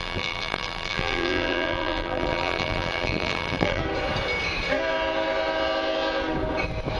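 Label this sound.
train horn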